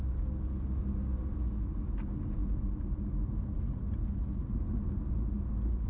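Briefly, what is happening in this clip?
Car driving along city streets: a steady low road and engine rumble, with a couple of brief faint clicks.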